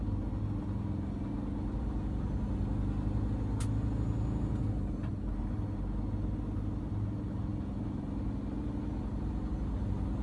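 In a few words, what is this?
truck engine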